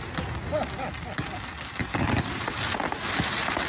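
Fireworks display: an irregular run of sharp bangs and crackles from bursting shells and ground fountains over a continuous crackling hiss, with the loudest cluster of bangs about two seconds in and another about three seconds in.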